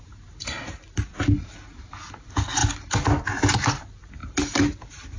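Cardboard and paper inserts of an Apple Watch box being handled: an irregular run of short clicks, taps and brief scrapes as the pieces are lifted and slid out of the box tray, starting a little under half a second in.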